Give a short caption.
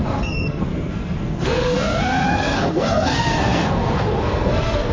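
FPV racing quadcopter's motors and propellers whining, the pitch rising and falling with the throttle.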